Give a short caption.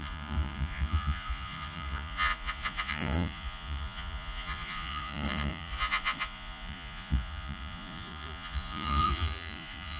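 A boat's engine running with a steady, multi-toned hum over low wind and water rumble.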